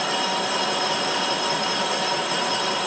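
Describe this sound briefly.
Tezsan Doruk CNC lathe running with its chuck spinning: a steady machine whine made of several fixed high tones over a hiss.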